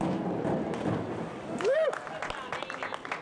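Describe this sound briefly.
A 1 m diving springboard knocking as the diver bounces and takes off.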